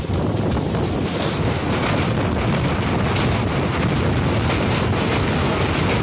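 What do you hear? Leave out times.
Passenger train running at speed, heard from an open coach door: a steady rumble of the coaches with wind buffeting the microphone and many short clicks and rattles as it crosses a steel truss bridge.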